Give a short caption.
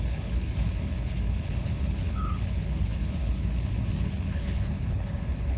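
Steady low rumble of an airliner taxiing, heard from inside the passenger cabin, with a faint steady hum above it.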